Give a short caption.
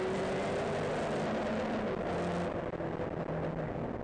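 Race car engine heard from on board under hard driving, its pitch rising and falling repeatedly as it revs through the gears.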